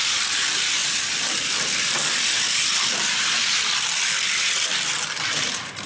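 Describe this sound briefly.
Two Hot Wheels die-cast cars rolling fast down a plastic gravity-race track.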